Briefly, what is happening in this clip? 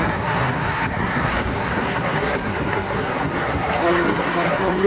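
BMW M4 coupe's engine and exhaust accelerating hard.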